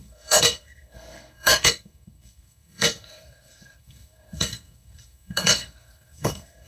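Metal spoon clinking against the rim and side of a bowl while stirring chopped vegetables: about eight sharp, irregular clinks, with quiet between them.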